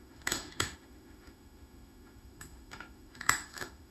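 Cat crunching dry kibble: a few short, sharp crunches, coming roughly in pairs, the loudest about three and a half seconds in.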